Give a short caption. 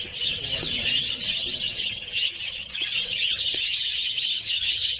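A colony of budgerigars chattering without pause: a dense, steady mass of many overlapping high chirps and warbles.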